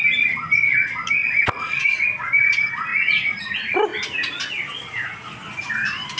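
Caged white-rumped shamas (murai batu) calling: a dense run of short, repeated chirps, with one sharp click a little under two seconds in.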